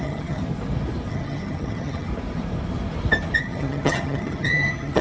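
Heritage railway carriage rolling slowly along a station platform, its running gear giving a steady low rumble. From about three seconds in come a series of short high-pitched wheel squeals and two sharp clacks.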